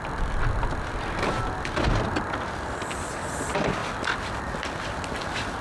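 A house door opening and shutting, with two loud knocks about one and a half and three and a half seconds in, followed by footsteps on a concrete walkway.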